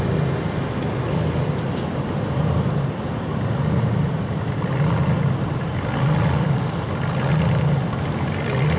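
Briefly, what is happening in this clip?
Hot rod, rat rod and classic car engines running through loud exhausts as a line of cars drives slowly past. There is a regular throbbing swell.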